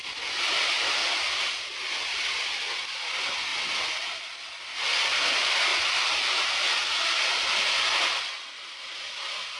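An 80-metre waterfall pouring down onto rock, a steady rushing hiss that swells louder twice: around the first second, and again from about five to eight and a half seconds in.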